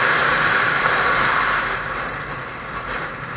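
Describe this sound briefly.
Motorcycle on the move: steady engine and wind-rush noise.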